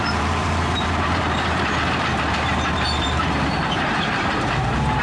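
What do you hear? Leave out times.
Diesel engines of heavy earthmoving machinery working.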